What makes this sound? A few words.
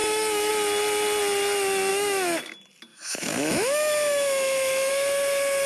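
die grinder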